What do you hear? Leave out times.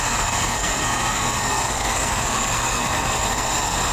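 Handheld heat gun running steadily, blowing hot air.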